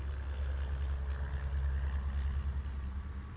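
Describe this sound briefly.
A motor vehicle's engine rumbling nearby.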